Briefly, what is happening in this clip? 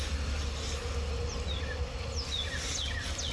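Honey bees buzzing at a hive entrance as a just-moved colony flies out to reorient.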